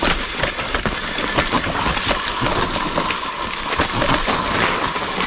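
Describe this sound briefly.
Mountain bike descending a rough forest trail: tyres on dirt and leaves over a hiss, with a dense, uneven clatter of knocks and rattles from the bike over roots and bumps.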